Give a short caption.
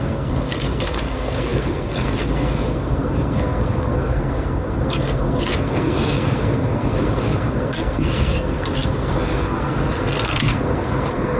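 Small steel pointing trowel scraping and tapping against masonry as lime mortar is pressed into the joints between cobbles. It is a run of faint, irregular scrapes and clicks.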